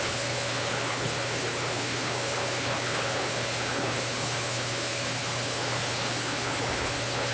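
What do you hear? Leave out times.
A pet grooming dryer blowing air through its hose and nozzle onto a dog's curly coat: a steady rush of air over a low motor hum.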